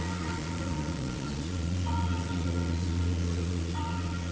Il est midi à Vions, la cloche sonne mais un avion de tourisme trace un bel effet Doepler dans le ciel, je me suis abrité du vent sur le côté d'un champ de tournesols, les feuillages voisins bruissent au rythme du vent. C'est très international sur la piste cyclable.